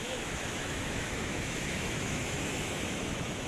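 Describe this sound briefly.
Sea surf on a beach.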